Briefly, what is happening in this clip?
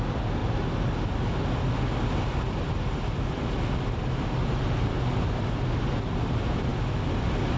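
G-Power BMW M5 Hurricane RS with its twin-supercharged S85 V10, heard from inside the cabin under sustained full acceleration in top gear at very high speed, about 290 to 355 km/h. A steady deep drone of engine mixed with wind and tyre noise.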